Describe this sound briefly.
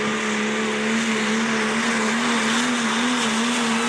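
Modified diesel pulling tractor's engine running at full throttle under heavy load as it drags the weighted sled.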